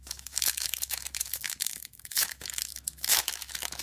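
A Yu-Gi-Oh booster pack's foil wrapper being crinkled and torn open, a dense run of crackling with a few sharper crackles about two and a half and three and a half seconds in.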